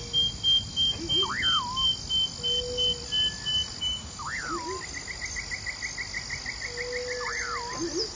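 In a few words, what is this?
birdsong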